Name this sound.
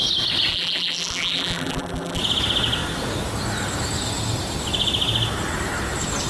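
songbird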